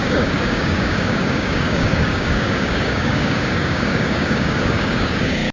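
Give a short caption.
Muddy floodwater and debris flow rushing through a village: a loud, steady rushing noise of churning water.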